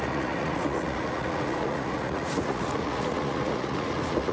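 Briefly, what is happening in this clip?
Steady road noise inside a car at highway speed on wet pavement: tyres hissing on the wet road with the engine and wind running underneath.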